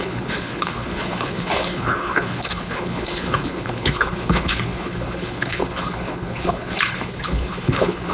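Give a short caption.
Chewing and wet mouth sounds of people eating grilled chicken and rice with their hands, picked up close by clip-on microphones, with scattered soft clicks and smacks.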